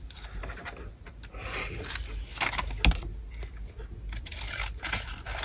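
Scissors cutting paper: faint, irregular snips and paper rustling, with one sharper click a little past the middle.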